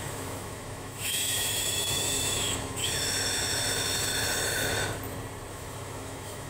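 A woman blowing out two long breaths, each lasting about two seconds, the second following right after the first.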